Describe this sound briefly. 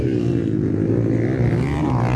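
Motocross dirt bike engine revving hard, its pitch repeatedly rising and falling with the throttle.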